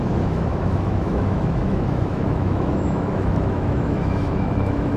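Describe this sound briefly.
Steady outdoor background rumble of distant traffic, with a faint low steady hum underneath.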